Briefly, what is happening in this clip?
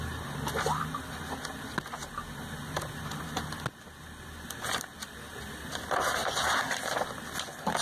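Glossy catalogue pages turned by hand.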